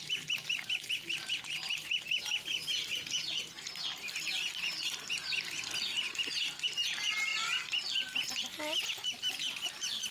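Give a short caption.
Young Muscovy ducks peeping.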